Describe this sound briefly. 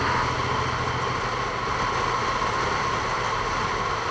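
Steady engine noise of a running vehicle: a constant low hum under a steady higher drone.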